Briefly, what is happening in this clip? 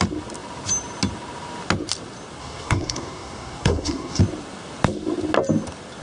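Ontario RTAK II large fixed-blade knife chopping into a wooden stick, which is being shaped into a tent stake. It makes about a dozen sharp, irregularly spaced knocks.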